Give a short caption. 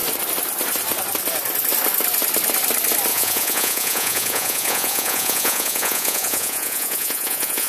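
Small homemade model engines running together with a fast, steady mechanical clatter.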